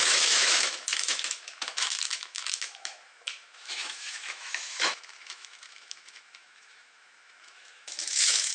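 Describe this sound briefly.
Packaging being handled: several bursts of crinkling and rustling, like plastic wrappers and paper, with small clicks and taps in between.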